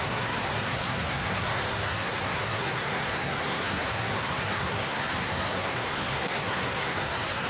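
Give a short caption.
Steady rain falling, an even hiss dotted with many small drop ticks.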